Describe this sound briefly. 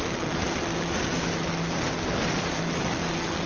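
Motor and propeller of a radio-controlled model airplane, heard close up from a camera on board, running steadily under a rush of wind.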